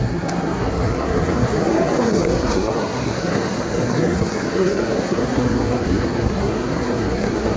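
Sea waves breaking and washing over shoreline rocks in a steady rush of surf, with wind buffeting the microphone.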